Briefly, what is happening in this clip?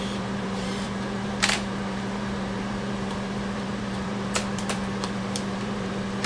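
A steady low hum, with a few short sharp clicks scattered through it.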